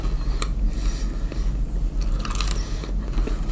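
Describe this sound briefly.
A man chewing a piece of pizza crust with his mouth close to the microphone, with a few short crunches scattered through it.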